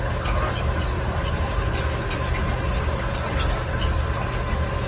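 Steady low hum with an even, water-like hiss over it and a few faint small clicks scattered through.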